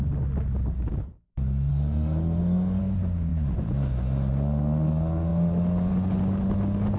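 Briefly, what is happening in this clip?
Car engine and road noise while driving, the engine pitch sliding down and rising again as the car slows and picks up speed.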